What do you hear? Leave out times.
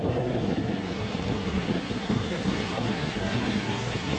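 KTM Super Adventure's V-twin engine running as the motorcycle is ridden.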